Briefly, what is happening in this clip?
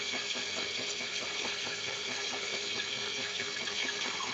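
Metal lathe running with a boring bar cutting inside the bore of a rotavator hub, enlarging it to take a sleeve: a steady machine hum with occasional short clicks.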